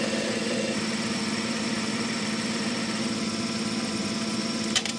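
Metal lathe running steadily while a parting tool cuts off a spinning bronze bush, a steady hum with a thin high whine coming in about a second in. One sharp click near the end.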